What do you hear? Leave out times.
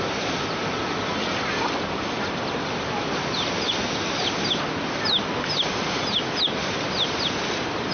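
Chicks peeping.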